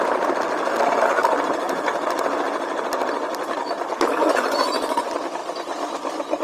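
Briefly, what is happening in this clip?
Motorcycle engine running with a fast mechanical rattle that slowly fades.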